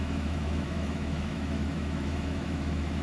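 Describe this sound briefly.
Steady low hum of kitchen machinery.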